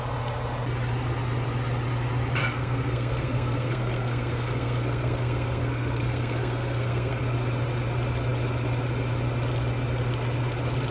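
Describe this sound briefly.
Steady low hum of a running kitchen appliance with a noisy hiss over it while instant ramen cooks on the stove, broken by a few light clicks and clinks.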